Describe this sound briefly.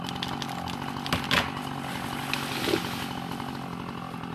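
Husqvarna Rancher 450 two-stroke chainsaw idling steadily just after a felling cut.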